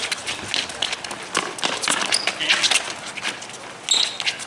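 Sneakers scuffing and stepping on a concrete court, with scattered light touches on a soccer ball and a few brief shoe squeaks. A louder, sharp knock of a kicked ball comes about four seconds in.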